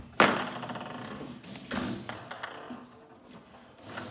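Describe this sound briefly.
Foosball table in play: steel rods sliding and spinning, their plastic players clattering against each other and knocking a light ping pong ball.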